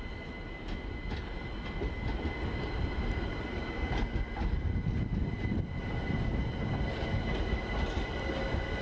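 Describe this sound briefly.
London Overground Class 378 Electrostar electric train running slowly into the station, its wheels squealing on the curved track in a steady high multi-tone screech over the rumble of wheels on rail.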